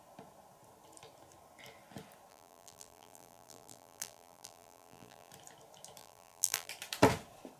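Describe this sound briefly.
Small plastic Lego pieces clicking faintly as round studs are pressed onto a minigun's barrel cluster.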